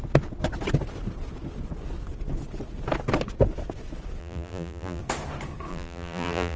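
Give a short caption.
Wooden picture frames being handled on a wooden table: a scattering of light knocks and clicks as they are picked up and set down.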